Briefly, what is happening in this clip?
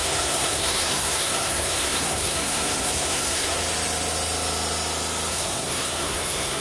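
Wood-Mizer LT40 portable bandsaw sawmill running steadily as its band blade cuts lengthwise through an eastern red cedar log.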